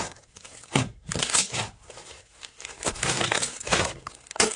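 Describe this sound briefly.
Clear slime being stretched, pressed and squished by hand, giving rapid sticky crackles and bubble pops in close succession.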